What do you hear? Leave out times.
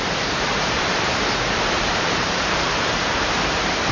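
Steady rush of a forest stream flowing.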